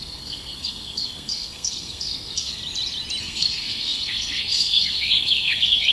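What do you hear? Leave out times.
A dense chorus of small birds chirping, many short, high, quick chirps overlapping at once.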